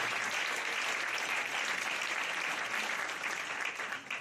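Audience applauding, many hands clapping together. The clapping thins to a few scattered claps near the end and then stops.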